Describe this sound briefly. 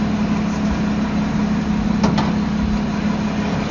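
An engine idling steadily.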